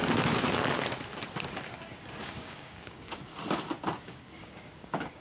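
Handling noise: a rustle of fabric and the phone being moved, lasting about a second near the start, then a few small taps and clicks.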